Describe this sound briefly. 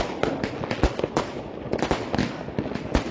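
Aerial fireworks bursting overhead.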